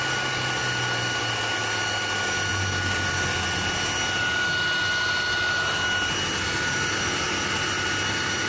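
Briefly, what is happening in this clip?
Leaf blower running steadily with a high whine.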